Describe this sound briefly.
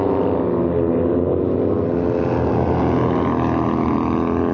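Several kart-cross buggies racing together, their motorcycle-derived engines revving and overlapping, pitches rising and falling as they accelerate and pass.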